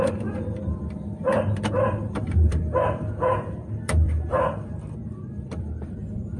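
A dog barking, about six short barks in quick succession, mixed with a few sharp clicks from small metal parts being handled.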